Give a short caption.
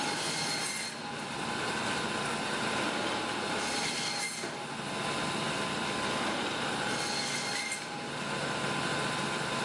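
Butcher's meat band saw running steadily with a high blade whine.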